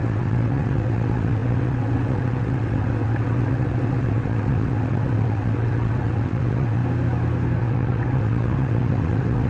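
Steady, unchanging low hum with an even hiss behind it: room background noise from a running machine or electrical hum.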